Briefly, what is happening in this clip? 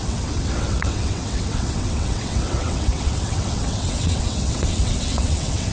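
Steady background hiss of outdoor ambience with a few faint clicks.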